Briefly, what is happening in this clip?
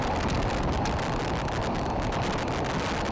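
Off-road vehicle's engine running steadily at speed, buried under loud wind buffeting on the microphone.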